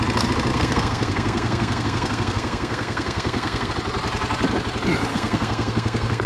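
Kawasaki dirt bike engine running at low speed with a steady, even beat.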